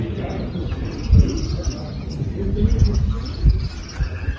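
Outdoor street ambience: faint distant voices and bird chirps over a low rumble, with two dull low thumps, one about a second in and one near the end.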